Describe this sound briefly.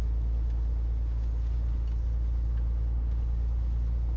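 Inside the cab of a Scania S500 truck on the move.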